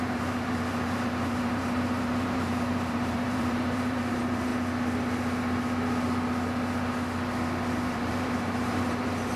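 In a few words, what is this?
diesel train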